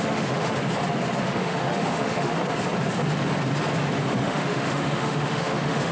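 Small boat's engine running steadily under way, a continuous rattling drone.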